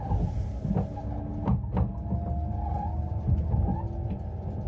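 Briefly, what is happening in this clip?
Electric train pulling away from a station, heard from inside the car: the traction motors whine in several tones rising together as it gathers speed over a low running rumble that grows louder. Pairs of clacks come as the wheels cross rail joints.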